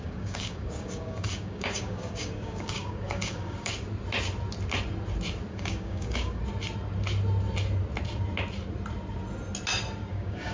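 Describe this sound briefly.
Kitchen knife chopping green chillies on a wooden chopping board: a run of sharp, irregular taps.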